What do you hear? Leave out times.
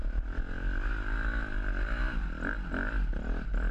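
Yamaha dirt bike's engine running under a rider on a rough trail.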